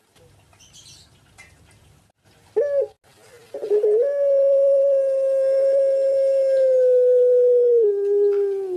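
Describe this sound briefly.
Puter pelung, a Barbary (ringneck) dove bred for its long voice, cooing in its cage: a short coo, a brief note.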